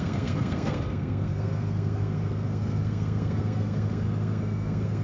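Steady engine and road noise of a moving road vehicle, a continuous low rumble, with a brief hiss in the first second.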